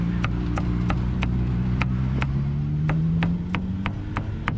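Cleaver chopping cooked meat on a wooden board, sharp blows at roughly three a second, over the hum of a passing vehicle engine that rises slightly in pitch and fades about four seconds in.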